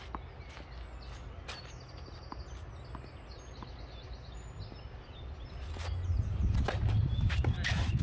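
Tennis racket strings striking the ball on a serve, a sharp crack about six and a half seconds in, followed about a second later by a second hit as the ball is played back. Before the serve there are soft taps of the ball being bounced, with small birds chirping, and a low wind rumble on the microphone grows in the second half.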